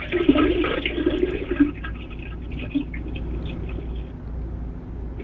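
A caller's diarrhea bowel movement into a toilet, heard over a telephone line: sputtering and splashing, loudest for the first couple of seconds and then trailing off more faintly.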